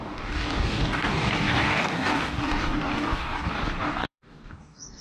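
Gravel crunching as a bicycle rides past on a gravel path, swelling to its loudest about two seconds in, mixed with a walker's footsteps on the gravel. The sound cuts off abruptly near the end.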